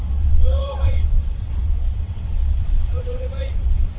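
Low, uneven rumble of wind buffeting a phone microphone while riding a chairlift, with short snatches of people's voices about a second in and again near the end.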